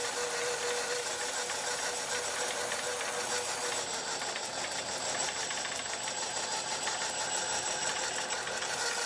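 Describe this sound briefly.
Waltham Watch Company automatic screw machine, belt-driven, running through its screw-making cycle with a steady clatter of cams, gears and slides.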